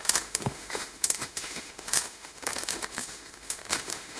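Irregular crackling and rustling of footsteps and brushing through ferns and forest undergrowth while walking fast, several sharp crackles a second.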